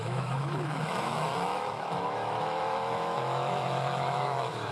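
Demolition derby car engine running loudly, its pitch climbing slowly through the middle and dropping back near the end.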